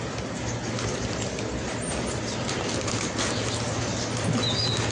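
Hands pressing and firming loose potting soil in a plastic seedling bag: soft rustling with a few small clicks, over a low continuous hum. A brief high bird chirp comes near the end.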